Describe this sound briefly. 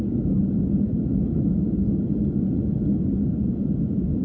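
Cabin sound of a WestJet Boeing 737 on its landing rollout.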